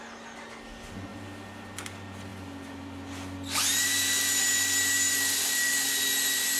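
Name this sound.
welder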